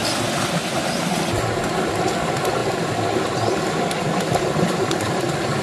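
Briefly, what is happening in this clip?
River water running steadily over rocks, with a few faint sharp clicks scattered through it.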